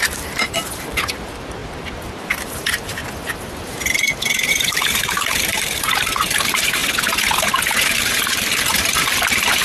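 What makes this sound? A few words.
whisk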